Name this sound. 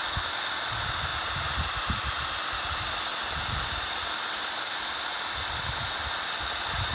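cordless drill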